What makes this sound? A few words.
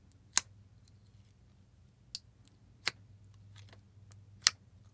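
slime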